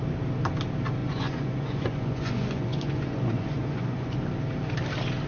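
A steady low machine hum with a faint steady tone above it, under a few light crinkles and clicks of a plastic zip-top bag of brine as half chickens are lifted out onto a metal sheet pan.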